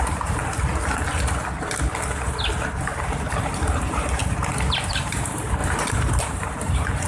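Eurasian tree sparrows giving a few scattered short chirps, with occasional sharp clicks, the loudest near the end, over a steady low rumble.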